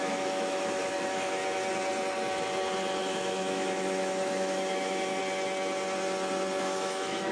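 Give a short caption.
Logosol H410 planer-thicknesser running with a timber being fed through the thicknesser: a steady motor whine under the hiss of the cutterhead planing the wood.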